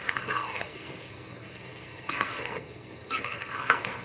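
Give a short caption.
Metal spoon stirring and scraping thick semolina halwa in a metal kadai.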